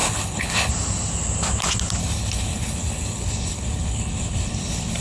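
Handling noise from a cotton herringbone twill shirt being held and turned close to the microphone: a steady low rumble with three quick clicks about two seconds in. A faint steady high-pitched insect drone runs underneath.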